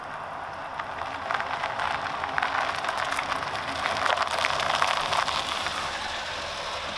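A car approaching and driving past, its noise building to a peak about halfway through, then easing off.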